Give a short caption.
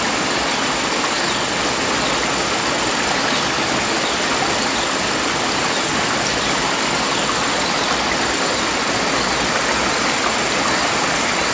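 Steady rushing of flowing stream water.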